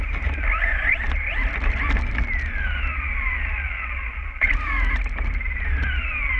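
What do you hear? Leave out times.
Electric motor and gear whine of a Losi XXX-SCT short course RC truck, heard from a camera mounted on the truck. The whine rises with bursts of throttle and falls away as the truck coasts, several times over, above a steady low rumble from the chassis and tyres.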